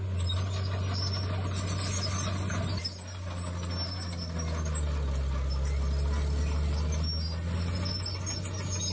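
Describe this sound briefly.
Komatsu D51PX bulldozer's diesel engine running steadily.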